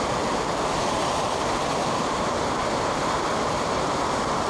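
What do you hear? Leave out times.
Steady rushing of a creek tumbling over rocks in a small fall and riffle, close to the microphone.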